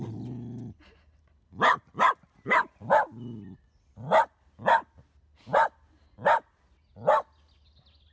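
Small Westie terrier growling low at his own shadow, then barking sharply about ten times, the first barks in quick pairs, with a brief growl between them.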